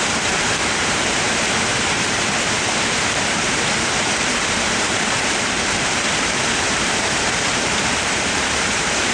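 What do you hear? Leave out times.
Small waterfall.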